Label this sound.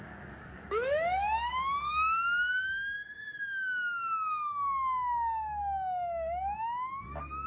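siren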